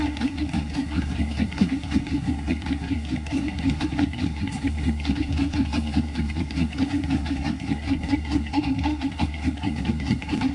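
Fast, steady drumming for a Samoan fire knife dance, an even beat of about six strokes a second.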